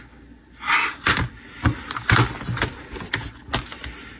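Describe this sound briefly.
Plastic Blu-ray case being handled and snapped open.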